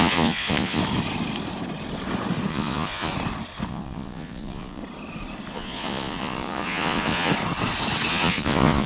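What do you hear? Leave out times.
Traxxas Sledge brushless electric RC monster truck accelerating hard across bark mulch, its motor and tyres loudest as it launches.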